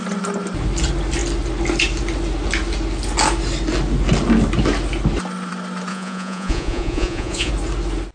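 Close-up eating sounds from people chewing fried chicken: wet chewing and lip smacks with scattered small clicks. A steady low hum runs underneath and drops out twice.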